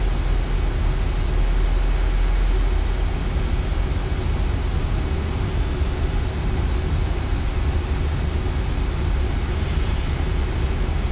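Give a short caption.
Steady rushing airflow and deep low rumble on the flight deck of an Airbus A320 in flight on approach, unchanging throughout.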